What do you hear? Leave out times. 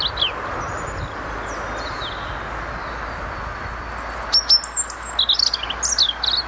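European robin singing.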